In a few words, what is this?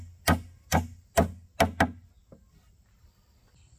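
tool strikes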